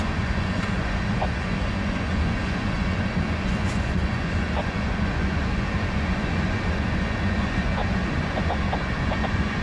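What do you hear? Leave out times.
Freight train of covered hopper cars rolling past steadily.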